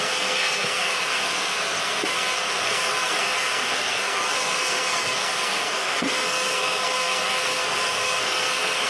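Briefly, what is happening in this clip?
2B 18-litre wet and dry shop vacuum running steadily with its bare hose sucking up sawdust, with occasional clicks.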